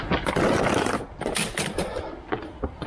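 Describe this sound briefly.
Folding wagon cart loaded with grocery boxes rolling over concrete, its wheels and frame rattling and clattering with many sharp knocks.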